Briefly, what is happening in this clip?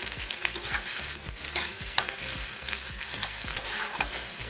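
Onions, garlic and green chillies sizzling in ghee and a splash of water in a kadai, the hiss slowly dying down, with a metal spatula scraping and knocking against the pan now and then.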